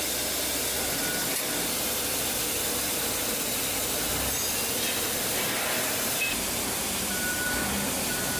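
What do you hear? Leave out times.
Robotic Fronius CMT (cold metal transfer) MIG welding arc burning steadily: a continuous noisy hiss.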